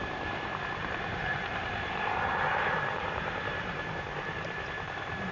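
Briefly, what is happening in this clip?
Bell 212HP twin-turbine helicopter in flight.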